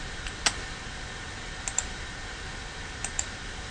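A few short, light clicks, some in quick pairs, over a steady low hiss: clicking while marking words on a document on screen.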